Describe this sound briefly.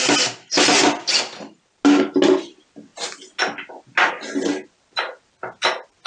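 Cordless drill-driver driving screws through a toilet paper holder's metal brackets into anchors in a composite-wood vanity.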